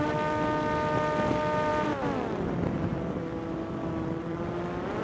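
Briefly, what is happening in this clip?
Electric propulsion of a Volantex Ranger 757-3 RC plane, a 3715 brushless outrunner motor turning a 1060 propeller, whining, its pitch stepping up and down several times as the throttle is worked on a landing approach. Strong wind buffets the onboard microphone.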